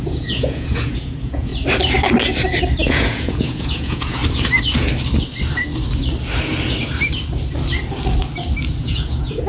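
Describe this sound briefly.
Emu chicks peeping: many faint, short, high chirps scattered throughout.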